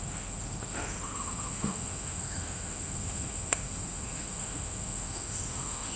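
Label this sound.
insects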